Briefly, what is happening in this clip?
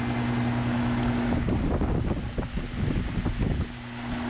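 Goodman GSH13 heat pump starting up in heat mode for the first time in months.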